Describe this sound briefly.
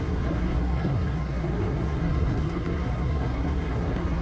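Quest Kodiak single-engine turboprop running steadily at reduced power on final approach with full flaps, slowing to 74 knots: an even drone with a low, constant hum.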